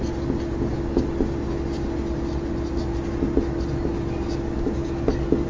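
Marker pen writing on a whiteboard: faint, irregular scratching strokes of the tip on the board, over a steady low hum.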